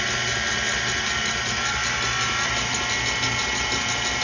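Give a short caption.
Stand mixer whisking Swiss meringue, its motor running with a steady hum.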